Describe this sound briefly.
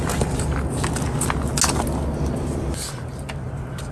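Small plastic clicks and fumbling as the orange high-voltage service disconnect plug of a BMW i3 is worked back toward its on position.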